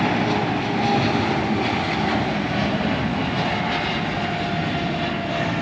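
Jet airliner's engines at takeoff power as it climbs away after liftoff: a steady rushing noise with a faint whine, slowly fading.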